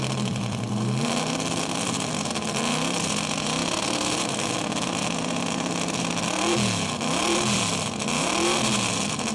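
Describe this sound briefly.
1969 Corvette race car's V8 running just after being started, blipped repeatedly so the revs rise and fall again and again.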